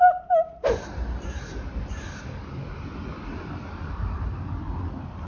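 A woman's brief high-pitched laugh in three short pulses, then, about a second in, a sudden switch to a steady hiss of background noise.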